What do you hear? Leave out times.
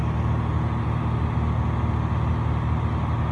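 Cabin noise of a Piper PA-28-236 Dakota in cruise: its six-cylinder Lycoming O-540 engine and propeller in a steady low drone.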